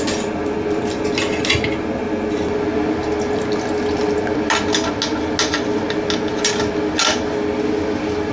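A metal spoon stirring water in a stainless steel pot, clinking and scraping against its sides at irregular moments, the loudest clink about seven seconds in. A steady hum runs underneath, from the Grainfather's recirculation pump running during the mash.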